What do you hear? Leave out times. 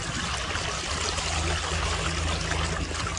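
Water rushing and splashing against an inflatable kayak moving through fast current.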